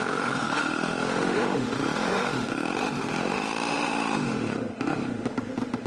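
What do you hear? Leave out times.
Drag-race motorcycle engine with twin exhaust silencers idling with a steady, fast pulse.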